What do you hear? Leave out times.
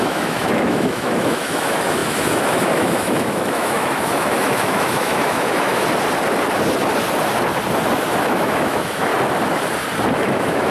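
Sea waves breaking and washing in over shoreline rocks: a steady, unbroken rush of surf.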